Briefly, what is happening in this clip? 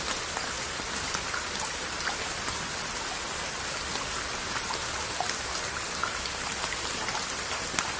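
Steady rain falling on glazed Korean earthenware onggi jars: an even hiss with many single drops ticking sharply on the jars.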